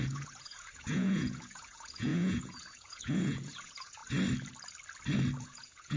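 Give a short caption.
A man imitating a Tanzanian wild animal's call with his voice: a long series of calls, each falling in pitch.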